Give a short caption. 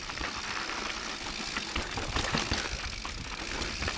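Rocky Mountain 790 MSL mountain bike riding down a rough, rocky dirt trail: tyres crunching over loose stones and dirt, with the chain and bike rattling over bumps.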